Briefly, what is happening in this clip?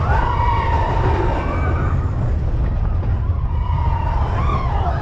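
Mine-train roller coaster running along its track, heard from aboard: a steady heavy rumble of the train and rushing air.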